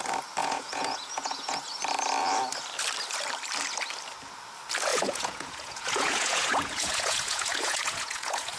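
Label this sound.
kayak paddle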